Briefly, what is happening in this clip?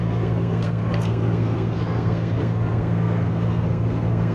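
Steady, loud machine hum, running unchanged throughout.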